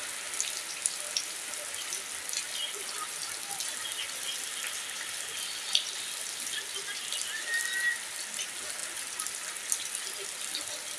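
Light rain falling, faint and steady, with scattered drips and drops pattering throughout.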